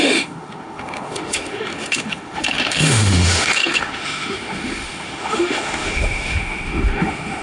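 Spinning rod and reel being handled in a kayak: a few sharp clicks and rattles from the reel and gear, with a short rushing noise about two and a half seconds in.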